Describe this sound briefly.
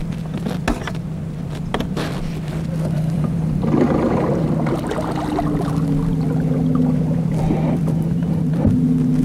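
Motor-driven rail boat-launch carriage running down its track with a boat aboard.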